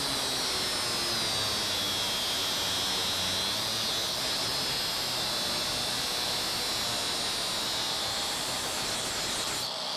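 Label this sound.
angle grinder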